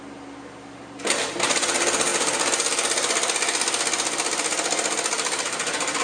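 Cordless impact driver hammering on a bumper mounting nut, loosening it, starting about a second in and running on as continuous rapid hammering.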